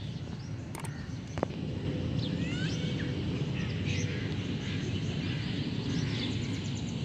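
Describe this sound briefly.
Many birds chirping and calling over a low steady background hum.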